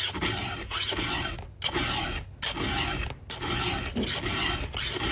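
Round chainsaw file rasping across a chain's cutter tooth in about seven even strokes, a little under a second each, sharpening the cutter until a burr comes up on its edge.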